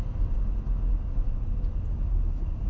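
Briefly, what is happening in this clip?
Steady low rumble of a moving car heard from inside its cabin: engine and tyre road noise while driving on an expressway.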